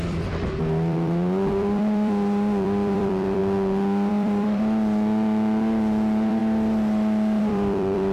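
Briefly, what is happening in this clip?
Can-Am Maverick X3 Max's turbocharged three-cylinder engine running under load, heard from inside the cab.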